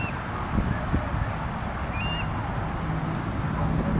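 Birds calling: a few short, high whistled notes over a steady outdoor hiss, with a low steady hum coming in about halfway through.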